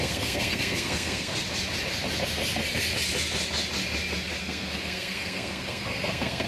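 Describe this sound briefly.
Freight train of coal hopper cars rolling past at speed: a steady rumble of steel wheels on rail with rapid clicking over the rail joints.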